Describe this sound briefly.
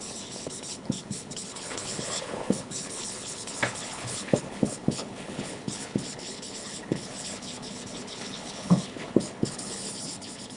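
Dry-erase marker writing on a whiteboard, faint, in a run of short strokes and small taps.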